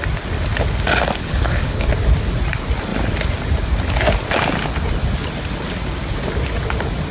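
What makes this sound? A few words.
insects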